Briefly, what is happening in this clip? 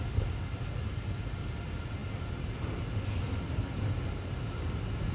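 Container flat wagons of a freight train rolling past close by: a steady rumble of steel wheels on the rails.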